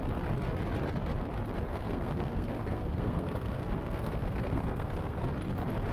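Motorcycle riding at steady cruising speed: engine running with wind rushing past, a constant, unchanging noise.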